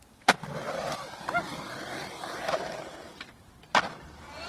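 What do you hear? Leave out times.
Skateboard wheels rolling on concrete, with sharp clacks of the board hitting the concrete scattered throughout.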